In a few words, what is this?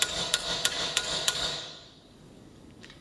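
hammer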